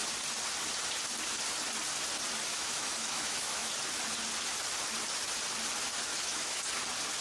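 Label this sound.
rain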